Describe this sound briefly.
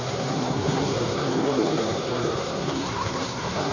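Several 1980s full-size demolition derby cars' engines revving up and down, the pitch rising and falling over and over, over a steady wash of noise.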